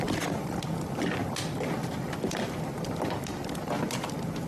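Scattered soft knocks and clicks at irregular intervals over a low steady hum.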